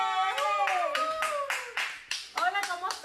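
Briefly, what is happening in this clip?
Several voices holding one long cheering note together.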